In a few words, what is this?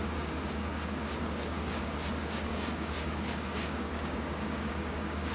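knife scraping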